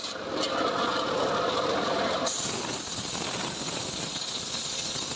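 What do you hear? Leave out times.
Home-built engine-driven saw (srekel) slicing johar wood: a steady machine note alternates with a harsher hiss during each cut, about four cuts in a row.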